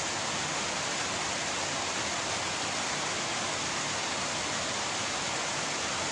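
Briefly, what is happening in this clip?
Rain falling steadily: a loud, even hiss that does not change.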